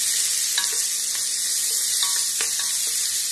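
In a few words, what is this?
frying food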